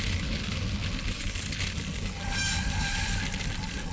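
Steady rush of wind and tyres rolling on sandy gravel from a bicycle at speed. A little over two seconds in, a bicycle brake squeals with a high ringing tone for about a second as the coasting rider slows.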